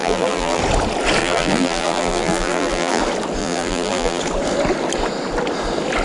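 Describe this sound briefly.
Water splashing and sloshing in irregular surges as a hooked steelhead thrashes at the surface close to the bank, over a steady rush of river current and wind on the microphone.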